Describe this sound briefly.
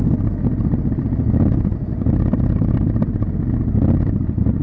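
Triumph Scrambler 1200 XC's 1200 cc parallel-twin engine on the move, heard raw from the rider's position. It pulls steadily with short breaks at upshifts.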